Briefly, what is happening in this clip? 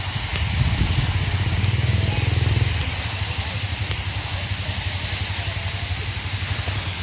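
Steady rushing hiss of falling water from a waterfall.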